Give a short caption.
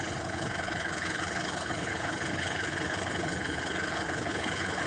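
GE CC201 diesel-electric locomotive's V8 diesel engine running hard under load as the train accelerates away from a station, with steady wheel-on-rail running noise, growing slightly louder.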